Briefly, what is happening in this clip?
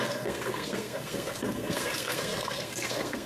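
Hot soup being stirred with a plastic ladle in a multicooker pot while an egg-and-lemon mixture is poured in: faint sloshing and dripping of liquid with small irregular knocks of the ladle against the pot.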